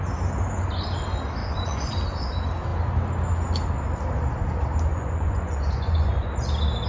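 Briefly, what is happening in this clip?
Riding noise while cycling.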